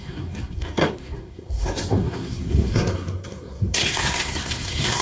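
A spatula scrapes and knocks against a stainless steel mixing bowl while stirring stiff chocolate cookie dough; one knock about three seconds in leaves the bowl ringing for about a second. About four seconds in, chocolate chips poured into the bowl rattle in for over a second.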